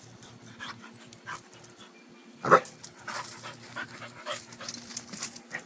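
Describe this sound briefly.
A dog playing rough, with scattered short, sharp dog sounds and scuffling.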